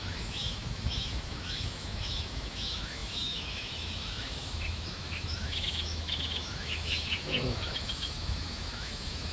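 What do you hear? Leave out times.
Birds chirping over and over in woodland.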